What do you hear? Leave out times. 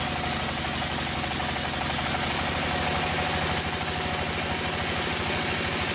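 Band sawmill running: its engine hums steadily with a rapid, even pulse while the blade saws through a log.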